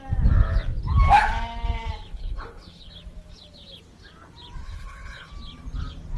a farm: our little friends, and cars
Province of Teramo, Italy